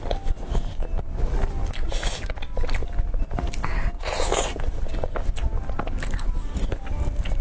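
Close-miked eating of a chestnut cream cake: wet chewing and mouth sounds as forkfuls of whipped cream and sponge are taken, with several louder bites and small clicks in between.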